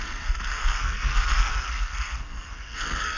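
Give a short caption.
Skis scraping and hissing over packed snow, swelling with each turn, over a constant low rumble of wind on the action camera's microphone.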